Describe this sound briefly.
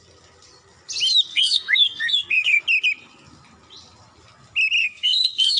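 Caged Oriental magpie-robin singing loudly in short phrases of quick rising and falling notes.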